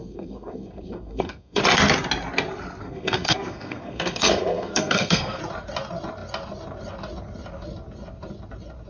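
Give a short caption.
Marbles rolling and clattering through a plastic block marble run: sharp clacks and rattles in separate bursts as they drop between pieces.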